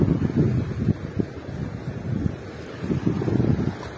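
Wind buffeting an outdoor phone microphone: an uneven, gusting low noise with irregular surges.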